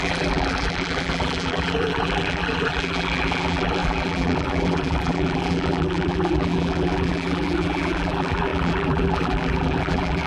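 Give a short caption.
Steam-hauled train of passenger cars and a caboose rolling past on the rails, a steady rumble and clatter of wheels on track, with a few faint brief squeals from the wheels.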